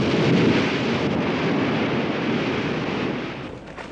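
Rushing sea water and wind as a sailing ship's bow pushes through choppy waves. The noise fades away about three and a half seconds in, with a short knock near the end.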